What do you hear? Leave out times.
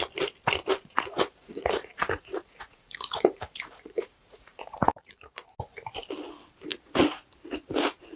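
A person chewing glazed Korean honey cookies (mini yakgwa) close to the microphone: dense, quick crunching and chewing clicks, with a few brief pauses.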